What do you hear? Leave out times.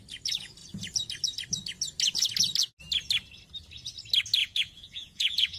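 Bar-winged prinia (ciblek) singing.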